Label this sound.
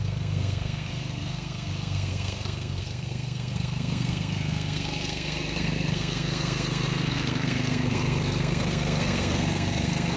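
engine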